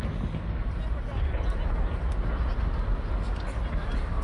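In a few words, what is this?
fireworks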